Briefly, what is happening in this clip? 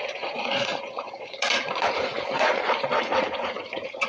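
Beef and potato curry bubbling and sizzling in a metal pot, with a metal spoon stirring it and knocking against the pot in frequent sharp clinks.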